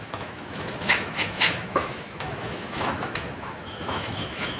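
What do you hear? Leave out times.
Kitchen knife cutting watermelon, trimming the rind and slicing through the flesh: a series of short sharp cutting sounds in quick clusters.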